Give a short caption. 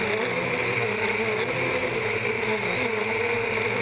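DJI Flame Wheel F450 quadcopter's brushless motors and propellers running, heard from a camera on the frame.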